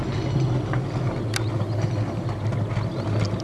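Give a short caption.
Baja 240 boat's V8 engine running steadily.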